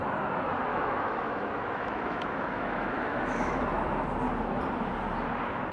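Steady street noise of passing traffic, with a low rumble that swells about halfway through.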